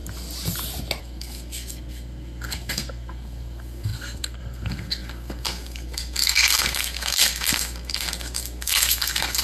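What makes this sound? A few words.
booster pack wrapper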